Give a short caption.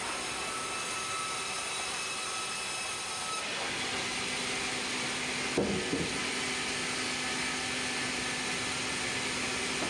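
Sawmill band saw running and cutting through a meranti log: a steady machine whine with a high hiss.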